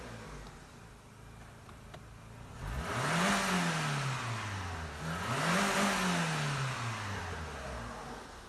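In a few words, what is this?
car engine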